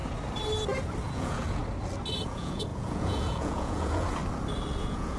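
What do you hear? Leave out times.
Motorcycle riding through traffic: steady engine and road noise, with vehicle horns sounding many short honks along the way.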